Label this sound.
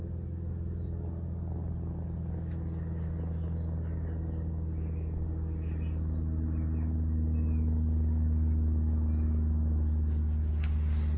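cat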